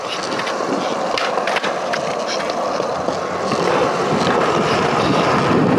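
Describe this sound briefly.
Skateboard urethane wheels rolling on concrete in two long stretches, with many sharp clacks of the deck's tail popping and the board landing.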